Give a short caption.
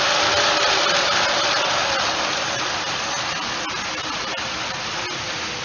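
Battery-powered Plarail toy Shinkansen Kagayaki running on plastic track: a steady whirring of its small motor and rattle of wheels and joints, loud as it passes close and slowly fading as it runs away.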